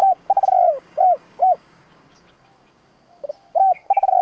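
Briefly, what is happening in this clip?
Spotted dove (cu gáy) cooing.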